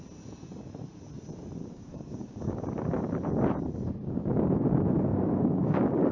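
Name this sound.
jet airliner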